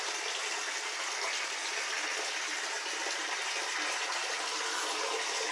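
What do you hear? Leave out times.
Steady rush of water running into a bathtub.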